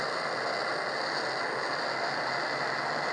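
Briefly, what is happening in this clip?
Open fire of coconut shells and wood burning steadily, a dense rushing crackle of flame.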